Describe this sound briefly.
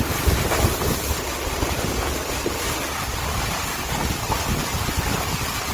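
Steady rumbling hiss with wind on the microphone.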